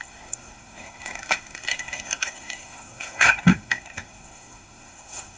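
Metal pressure cooker lid being twisted open and lifted off: light metallic clinks and scrapes, then a sharp metal clank about three seconds in, followed by a duller knock.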